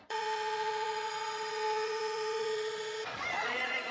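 Air horn sounding one long, steady blast of about three seconds that starts abruptly and cuts off, after which crowd chatter resumes.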